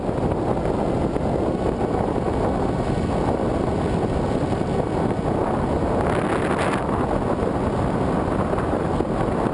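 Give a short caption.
Wind rushing hard over the microphone of a camera carried on an aircraft in flight: a loud steady rush, with brief surges now and then.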